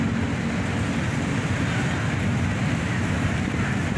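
Steady low rumble of city road traffic, an even background hum with no distinct events.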